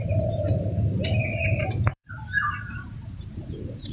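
Birds chirping, with short, high, falling chirps about three seconds in and again near the end. Light clinks and knocks are heard in the first half.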